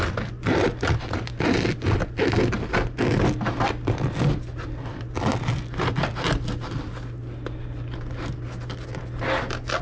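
A kitchen knife sawing back and forth through a loaf of bread with a chewy crust on a plastic cutting board. The strokes come in a quick, busy series through the first half, ease off, then pick up again near the end.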